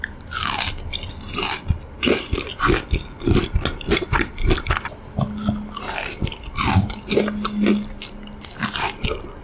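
Close-miked eating: a person biting into and chewing a crisp golden fried piece of food, a busy run of crunches and crackles with wet chewing between them.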